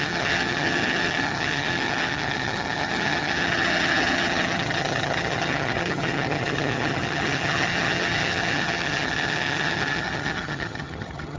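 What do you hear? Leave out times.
BMW G650GS single-cylinder motorcycle engine running under way, with wind noise over the microphone.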